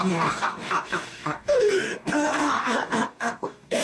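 A man and a woman laughing and coughing, the coughs brought on by a big hit of vape vapour.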